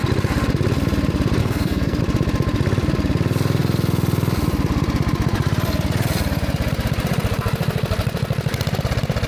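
Big-block Briggs & Stratton engine on a mini bike, running steadily at idle just after starting, with a brief rev about three and a half seconds in.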